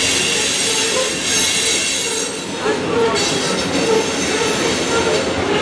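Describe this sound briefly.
Loaded coal hopper cars rolling past with a steady rumble and high-pitched wheel squeal.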